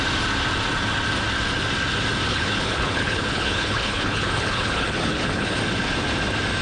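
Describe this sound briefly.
Heavy diesel farm machinery running steadily at working speed: a constant low engine hum under a steady high whine.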